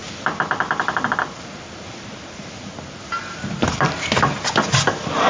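Table tennis ball: a quick run of about a dozen light bounces about half a second in, then scattered sharp ball hits of a rally late on. Crowd noise swells near the end as the point finishes.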